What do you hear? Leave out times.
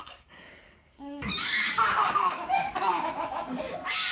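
A baby laughing in repeated bursts.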